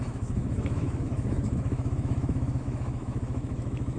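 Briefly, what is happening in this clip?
TVS Apache RTR 180's single-cylinder engine running at low speed as the motorcycle rides over a rough dirt track.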